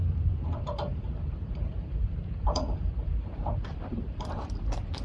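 Irregular light clicks and taps of rescue gear being handled on the pavement, over a steady low rumble.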